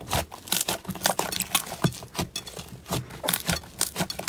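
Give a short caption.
Hands squishing and kneading slime, first a clear slime packed with foam beads: dense irregular wet crackling and popping. Later a steady low hum sits under the crackling.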